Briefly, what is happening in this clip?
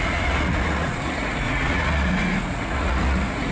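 CAT wheel loader's diesel engine running and revving under load as its log grapple works logs off a truck.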